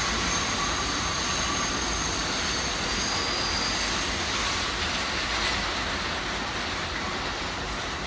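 New York City subway train running on an elevated steel structure as it pulls away around a curve: a steady rumble with a thin high wheel squeal that dies out about halfway through.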